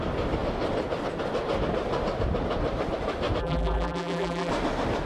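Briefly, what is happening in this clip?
Durango & Silverton narrow-gauge train running along the track: a steady rumble of wheels on rail, with clicking over the rail joints.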